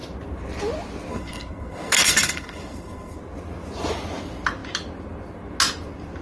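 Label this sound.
electric motor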